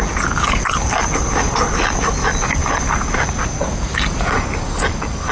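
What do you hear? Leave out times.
A person chewing and biting food: irregular crunchy clicks, a few sharper ones standing out.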